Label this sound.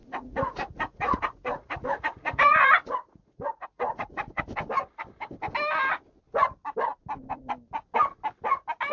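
chicken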